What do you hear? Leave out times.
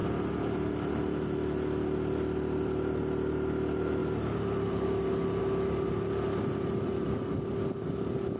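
Motorcycle engine running steadily at cruising speed, over wind and road noise.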